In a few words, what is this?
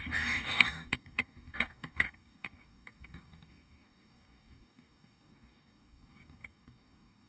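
microphone noise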